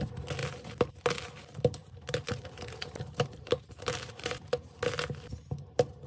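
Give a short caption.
Blocks of crunchy white gym chalk snapped and crushed between the fingers: a dense run of crisp cracks and crumbly crunches, one after another, as the pieces break down into powder.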